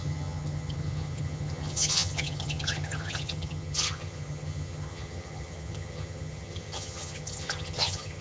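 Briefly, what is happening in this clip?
Soft, irregular drips, squishes and small splashes as soaked lentil vadas are squeezed by hand and water runs off them back into the bowl. The sounds come in three loose clusters, faint throughout.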